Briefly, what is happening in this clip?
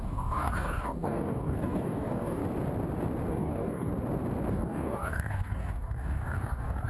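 Wind buffeting the microphone of a bicycle-mounted camera at riding speed, a steady heavy rumble.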